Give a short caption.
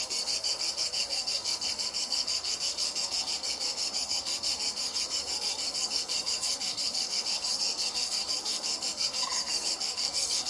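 Insects chirring steadily in a high-pitched, evenly pulsing drone.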